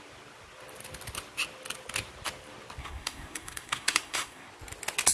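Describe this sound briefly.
Steel scissors cutting along a strip of cloth-backed P100 sandpaper.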